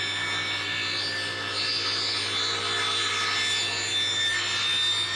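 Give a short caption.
Prima 2500 sliding panel saw ripping a long timber board, the blade cutting steadily under heavy load, so hard that it is maxing out the saw's motor, over a steady machine hum.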